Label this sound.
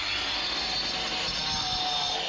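reciprocating saw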